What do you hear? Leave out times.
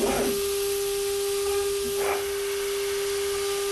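A run of about ten short hissing bursts.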